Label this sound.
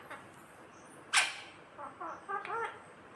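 parakeet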